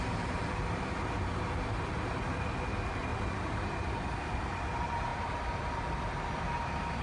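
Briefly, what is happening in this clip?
Steady cabin noise of a Boeing 737-400 airliner in flight, from engine and airflow.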